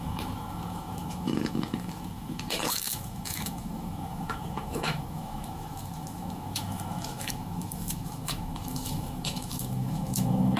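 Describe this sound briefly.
Hands squeezing and peeling slime out of plastic containers: irregular small clicks and crackles from the slime and the containers, with a few louder cracks.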